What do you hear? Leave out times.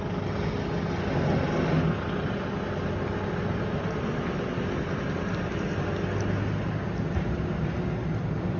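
A vehicle's engine running steadily.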